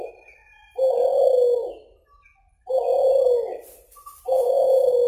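Caged suhu (kulhu) dove cooing: four long, low coos of about a second each, evenly spaced. Faint thin high whistles sound in the pauses.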